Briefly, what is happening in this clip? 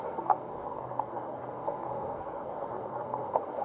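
Small ripples lapping and gurgling against a stand-up paddleboard close to the microphone, full of little irregular splashes.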